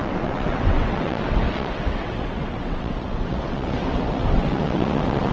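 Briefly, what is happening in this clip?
Ocean surf breaking and washing up a sandy beach in a steady rush, with wind buffeting the microphone in low gusts.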